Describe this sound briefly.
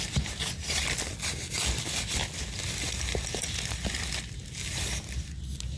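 Dry leaf litter and twigs crackling and rustling.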